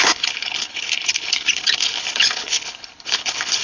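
Small cardboard box being opened and the plastic wrapping inside handled: a short louder rustle at the very start, then faint crinkling and small clicks and squeaks of plastic and cardboard.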